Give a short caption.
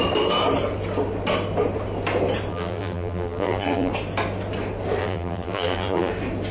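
Cutlery clinking and tapping on china plates and bowls as people eat, in scattered irregular strokes, a few with a short ring. A steady low hum runs underneath.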